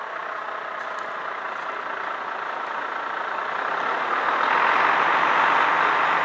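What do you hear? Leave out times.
Engine of the crane lorry running steadily under load, driving the hydraulic crane as it hoists a truck.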